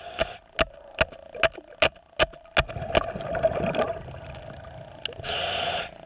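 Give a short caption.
A diver breathing through a dive regulator underwater.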